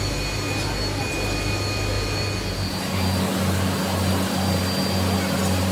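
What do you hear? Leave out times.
Steady mechanical drone of foundry machinery with a low, even pulsing, and occasional sharp clinks of steel racks being handled.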